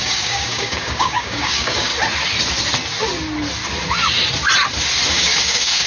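Puppies whimpering in short high squeaks, with one louder yelp about two-thirds of the way in, over dry grass and brush rustling.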